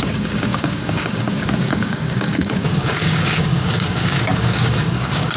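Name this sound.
hand tools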